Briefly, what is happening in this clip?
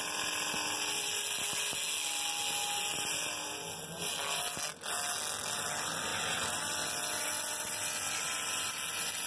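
Handheld laser cleaner ablating charred residue from a metal baking tray.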